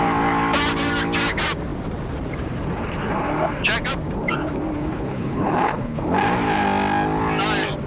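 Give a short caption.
Onboard sound of a Trophy Truck's V8 engine running hard at race speed over desert dirt, its pitch rising and falling with throttle and gear changes, over a steady high whine. Repeated short bursts of rushing noise come through at irregular moments.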